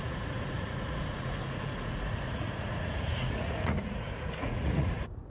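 A two-tonne SUV's engine running at idle as the car creeps forward. There is a single sharp crack about three and a half seconds in, as the tyre rolls onto the plastic kava shaker.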